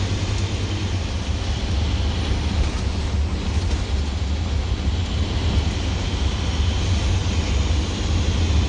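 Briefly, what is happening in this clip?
Straight-piped International DT466E inline-six turbo diesel running steadily under way: a loud, even low exhaust rumble, heard from inside the cab.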